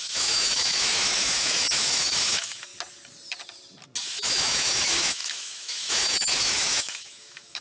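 Corded circular saw cutting through a wooden board in three runs: a long cut of about two and a half seconds, then two shorter cuts of about a second each.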